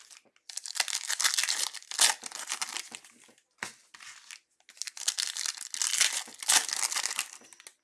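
Foil wrapper of a basketball trading-card pack crinkling and tearing as it is opened by hand, in two bouts of loud crackling, the second ending about seven and a half seconds in.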